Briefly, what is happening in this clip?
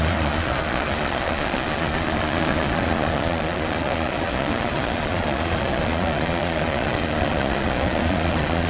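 A CSX freight train's cars rolling past at a steady speed: a continuous, even sound of steel wheels running on the rails.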